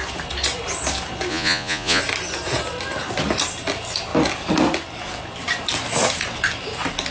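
Close-up eating sounds: chewing and lip smacking with many short wet clicks, and chopsticks tapping against a ceramic bowl.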